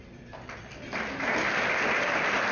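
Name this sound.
applause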